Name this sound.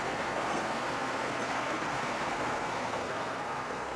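aircraft engine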